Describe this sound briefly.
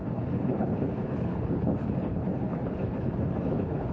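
Running noise heard inside the passenger cabin of a JR 381 series limited express electric train at speed: a steady rumble of wheels on the track.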